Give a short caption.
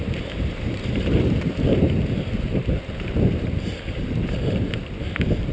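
Wind buffeting the microphone of a mountain bike's camera at speed, with the tyres rolling over a dirt trail in a rough, gusting rumble. Several sharp clacks come as the bike jolts over bumps.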